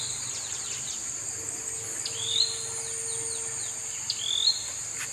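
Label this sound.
insects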